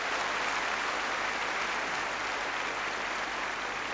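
Very large crowd applauding, a dense, even clapping that eases off slightly toward the end.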